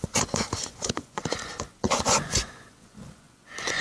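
Handling noise of a phone being set in place and adjusted: a quick run of clicks, scrapes and rustles, then quiet for about the last second.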